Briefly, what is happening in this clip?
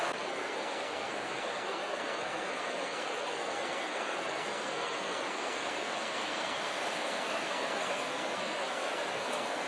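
Water jetting from the spillway gates of the Cahora Bassa dam and plunging into the gorge below.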